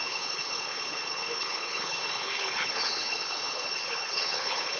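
Steady high insect drone in two even tones, with a few short high chirps over it.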